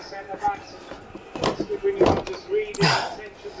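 Two sharp knocks, about half a second apart, with some rattling, as a BMW M3's plastic front bumper is tugged at while it is still fastened to the car.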